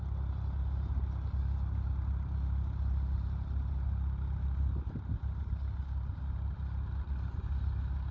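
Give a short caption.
Massey Ferguson 148's three-cylinder Perkins diesel engine running steadily under load as the tractor pulls a mounted plough through the soil.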